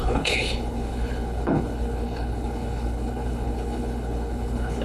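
A single short knock on the tabletop about one and a half seconds in, over a steady low hum.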